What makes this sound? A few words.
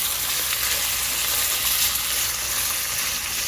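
frying food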